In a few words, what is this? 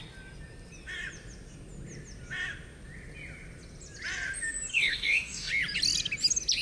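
bird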